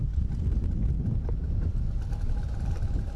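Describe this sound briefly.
Single-cylinder two-stroke engine of a vintage Vespa Super 150 scooter running steadily under way, a dense low rumble.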